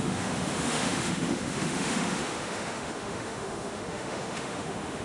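Ocean water rushing, with wind noise on the microphone. The sound is steady and eases slightly about two seconds in.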